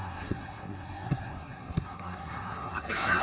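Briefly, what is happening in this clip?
Match ambience at a youth football game.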